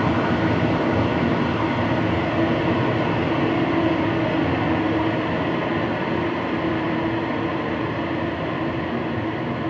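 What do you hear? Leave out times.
Steady rumbling drone with a few faint held tones, slowly fading.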